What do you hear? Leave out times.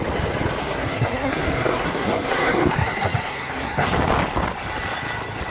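Eurocopter EC135 T2+ helicopter's twin turbines and rotor running at lift-off power as it lifts off and climbs away overhead.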